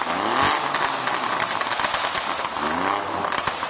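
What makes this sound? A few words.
car engine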